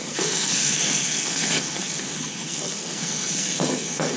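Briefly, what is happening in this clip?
Marinated chicken wings sizzling on hot gas-grill grates as their fat melts, with a steady hiss. Several short clinks of metal tongs on the grate come through as more wings are laid on.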